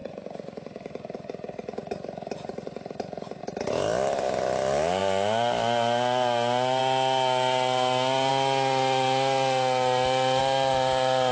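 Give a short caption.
Stihl 070 two-stroke chainsaw. It revs briefly, drops back to a low idle.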